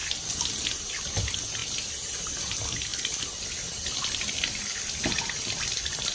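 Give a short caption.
Water running steadily from a bathtub tap and splashing irregularly over a plastic headlight lens as it is rinsed by hand after wet sanding.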